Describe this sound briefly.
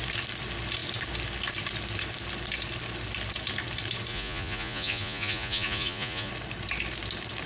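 Battered chicken pieces deep-frying in hot oil in a kadhai: a steady, dense sizzle and crackle of bubbling oil.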